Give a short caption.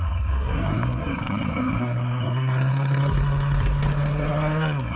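Motorcycle engine heard from onboard while riding a track, the revs rising and falling through the gears.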